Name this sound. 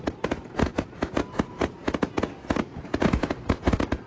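fireworks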